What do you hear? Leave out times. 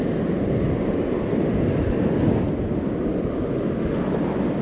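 Surf washing up the beach with wind buffeting the microphone, while a spinning reel is cranked to bring in a hooked pompano. A few brief high squeaks stand out above the surf.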